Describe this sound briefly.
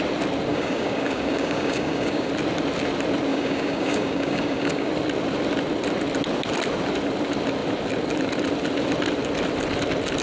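Road bicycle riding at speed in a group, heard from a camera mounted on the bike.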